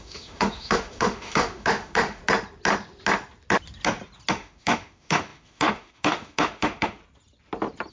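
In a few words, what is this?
hammer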